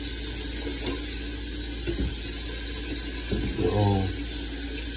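Steady hissing noise at an even level, with a short murmur of a man's voice about four seconds in.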